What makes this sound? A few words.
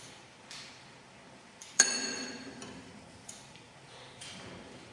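metal clink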